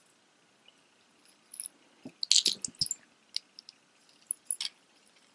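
Light clinks and clicks of costume jewelry being handled: metal chains and pieces tapping against each other, a quick cluster of them a little before the middle, then a few single clicks.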